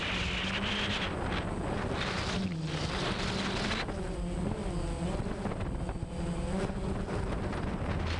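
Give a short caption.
Multirotor drone's motors and propellers running, heard from its onboard camera: a steady whine in several tones whose pitch wavers up and down as the craft manoeuvres, with some wind noise.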